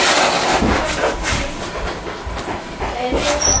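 Hands brushing and patting floured bread dough in a rattan proofing basket: a soft rustling and scraping, loudest in the first half-second, then fainter strokes.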